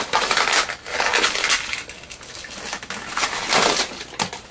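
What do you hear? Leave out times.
A roll of chicken wire being opened and unrolled by hand: the wire mesh crinkles and rattles in irregular spells, full of small clicks.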